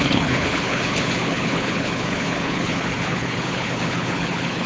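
Heavy rain falling on the roof and windshield of a Toyota Hiace van, heard from inside the cabin as a steady hiss, with a faint low hum beneath it.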